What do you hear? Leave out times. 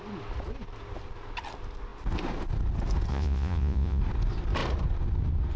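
Car and traffic noise.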